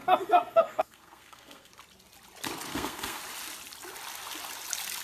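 A cat giving a quick run of short meows that cuts off abruptly about a second in, followed by water splashing and trickling.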